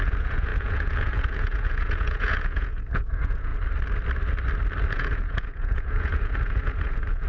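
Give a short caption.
Radio-controlled car driving, heard from a camera mounted on its body: a steady motor and drivetrain whine over heavy low rumble from the wheels and vibration.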